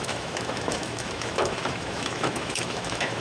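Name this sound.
hand handling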